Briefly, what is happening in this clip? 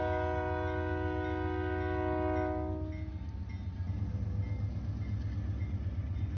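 Albany & Eastern diesel locomotive sounding its multi-chime air horn for a road crossing: a long blast, a short one, a long one.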